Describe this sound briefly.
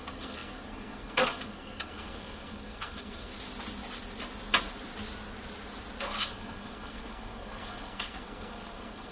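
Egg pancakes (danbing) sizzling steadily on a steel flat-top griddle.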